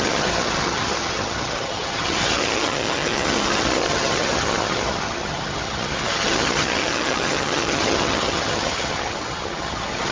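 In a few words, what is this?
waves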